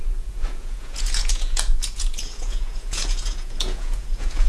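Scattered soft rustles and small clicks of things being handled and moved, over a low steady hum.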